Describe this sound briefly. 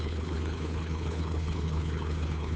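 Petrol plate compactor's engine running steadily as the plate vibrates over the dirt base, a loud even hum.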